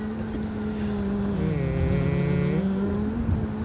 Farewell to Fogo Island Ferry Ramp Chip Stand - Humming billboard at chip stand parking lot
Humming billboard at chip stand parking lot during a windy afternoon. Witnessed / tickled by while waiting for the slowpoke ferry to Fogo Island with Priyanka, Robin, Chris, and Willem.